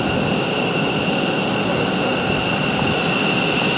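F-15DJ Eagle fighters' jet engines running at taxi power: a steady high-pitched whine over a rumble, slowly growing louder.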